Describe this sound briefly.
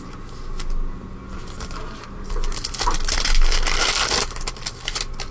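A trading-card pack wrapper being torn open and crinkled by hand.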